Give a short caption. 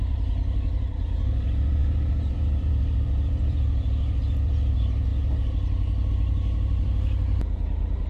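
Triumph Tiger 850 Sport's three-cylinder engine running at low speed with a steady low rumble.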